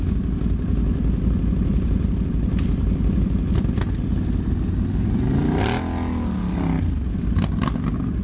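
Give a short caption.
ATV engine running under way, its pitch rising and falling repeatedly as the throttle is opened and closed, with scattered clattering knocks.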